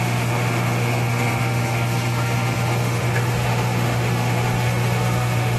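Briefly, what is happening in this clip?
Aquarium equipment running: a steady low hum with water trickling and bubbling in the tank.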